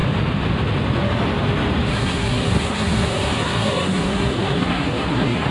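Diesel engine of a large coach bus running as it rolls slowly past at close range, a steady heavy rumble. A steady high hiss sets in suddenly about one and a half seconds in.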